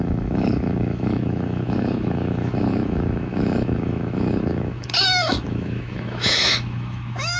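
Kitten purring close to the microphone, then meowing a few short times in the last few seconds, each meow rising and falling in pitch.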